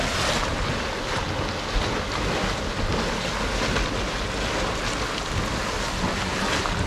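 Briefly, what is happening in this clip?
Steady rushing hiss of steam and boiling water from a volcanic hot-spring pool, mixed with wind buffeting the microphone.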